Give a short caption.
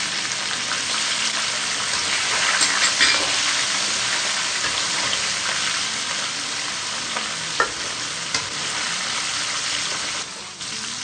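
Battered pork strips, shredded onion and bell peppers deep-frying in hot oil in a wok: a loud, steady sizzle that jumps up suddenly as the vegetables go into the oil.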